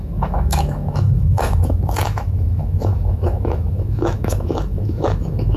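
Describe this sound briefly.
Close-up sounds of crunchy food being bitten and chewed.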